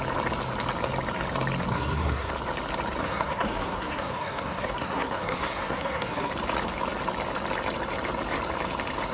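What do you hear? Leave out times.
Pot of mackerel stew simmering on a gas stove: a steady bubbling hiss.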